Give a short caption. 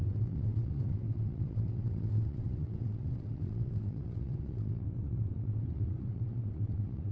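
Jet airliner cabin noise while the aircraft rolls on the ground: a steady low rumble of engines and wheels heard from inside at a window seat.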